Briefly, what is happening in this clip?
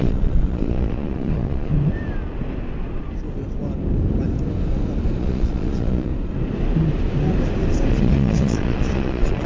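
Wind buffeting the camera's microphone in paragliding flight: a loud, steady low rumble of rushing air.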